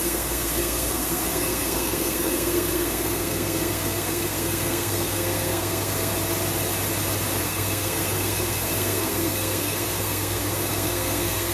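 CNC lathe and its workshop machinery running with a steady, even hum over a hiss, holding several constant tones with no knocks or changes in pitch.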